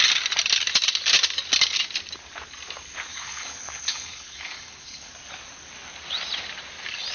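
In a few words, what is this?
clinks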